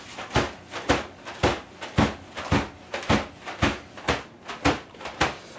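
A soft green object whacked repeatedly onto a person's head, about two hits a second in a steady rhythm, around a dozen in all.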